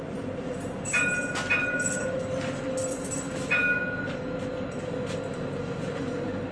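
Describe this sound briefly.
Alstom Citadis tram running along its track with a steady hum.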